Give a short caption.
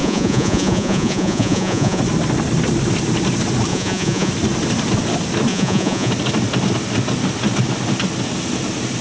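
A NuStar soft-touch in-bay automatic car wash working over the car, heard from inside the cabin: a loud, steady rush of water spray and machinery with many small taps of water striking the body and glass.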